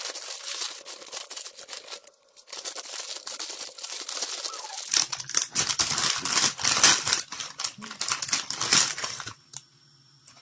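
Plastic food packaging crinkling and tearing, a dense run of rustles and clicks that grows louder about five seconds in and dies down to a few faint clicks near the end.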